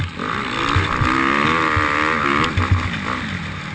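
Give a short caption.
Motocross bike's engine heard from on board, revving up and falling away again and again as the rider accelerates, shifts and backs off around the track, with frequent dull knocks in the low end.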